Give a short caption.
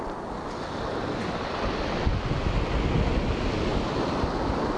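Surf breaking on a steep shelving beach, the wash swelling and easing, with wind buffeting the microphone.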